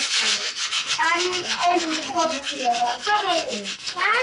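Sandpaper rubbing over the metal frame of a child's bicycle in quick back-and-forth strokes, scuffing it before spray-painting. A child's high voice talks over it from about a second in.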